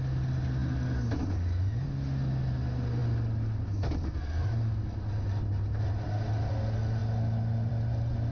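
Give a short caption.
Onboard sound of a racing Toyota Starlet's Vauxhall 2.3-litre XE four-cylinder on individual throttle bodies, running steadily at high revs, its note slowly falling in pitch as the car slows.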